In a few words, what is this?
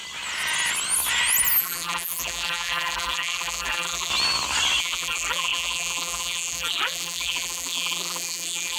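bird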